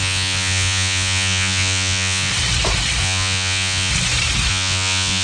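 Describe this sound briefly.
Scallops searing in melted butter in a hot cast iron pan, a steady sizzle.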